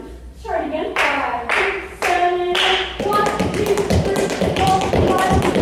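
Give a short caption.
Tap shoes striking a hard studio floor in fast, dense runs of taps as a tricky rhythm step is practised at speed.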